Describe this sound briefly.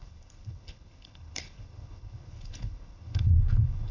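Clear slime being squeezed and kneaded by hand in a glass dish, with chunks of lipstick and crumbled eyeshadow worked into it: many sticky clicks and pops, and a few louder low thuds.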